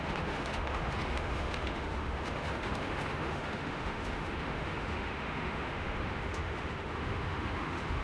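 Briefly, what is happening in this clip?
Steady rainfall: an even wash of rain noise flecked with many small drop ticks, unchanging throughout.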